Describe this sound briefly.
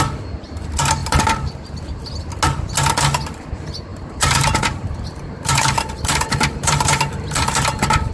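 Typing on a 1935 Imperial 'The Good Companion' No. 1 portable typewriter: its typebars strike the platen in quick runs of sharp clacks, one run per word, with short pauses between them.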